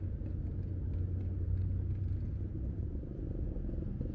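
Motorcycle engine of a tricycle running steadily as the passenger rides along, a continuous low rumble with road noise.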